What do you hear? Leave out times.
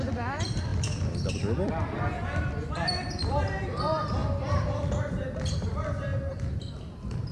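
A basketball dribbled on a hardwood gym floor, bouncing repeatedly in a reverberant gymnasium, with spectators' voices chattering over it.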